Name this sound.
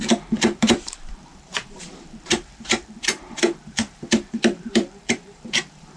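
tapping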